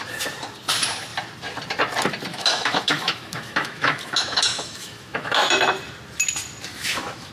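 Loosened steel control arm bolts being pulled out by hand and clinking against each other and the surrounding metal: an irregular run of light metallic clinks and taps.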